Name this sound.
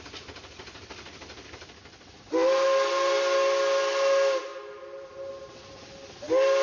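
steam locomotive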